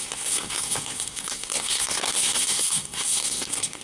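Paper pages and tucked-in tags of a handmade junk journal rustling and crinkling as they are handled and turned, a dense run of crackles that eases off near the end.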